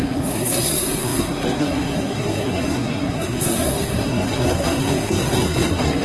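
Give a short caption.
A CSX freight train's autorack cars rolling past at close range: a steady rumble of steel wheels on the rails.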